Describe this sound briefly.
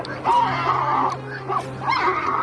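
A lioness attacking a zebra: growls and wavering, high animal cries over a steady low hum.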